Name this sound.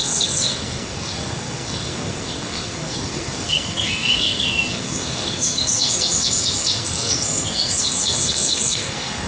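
songbird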